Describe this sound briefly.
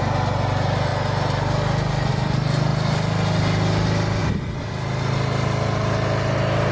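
Countax C500H ride-on lawn tractor engine running steadily as the tractor is driven across the lawn, with two brief dips in level.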